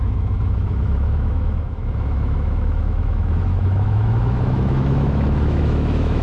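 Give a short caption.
Piston engine and propeller of a small single-engine light aircraft running steadily, heard from inside the cockpit during taxi.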